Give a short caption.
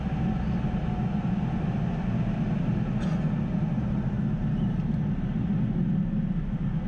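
Steady heavy rumble in a jet's cockpit during the landing roll on a snowy runway: engine and wheel noise.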